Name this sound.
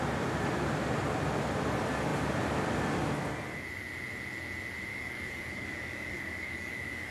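crickets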